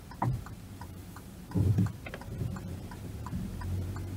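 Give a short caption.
A car's turn indicator ticking steadily inside the cabin, with a few dull low thumps from the windscreen wipers as they sweep snow off the glass.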